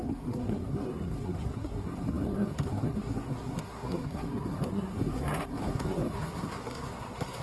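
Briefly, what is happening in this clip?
Wind buffeting the microphone of a bike-mounted GoPro Hero 2 as the bicycle rides along, with rumbling road noise that swells and eases.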